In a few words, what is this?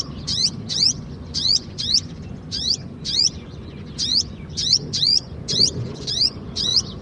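sunbird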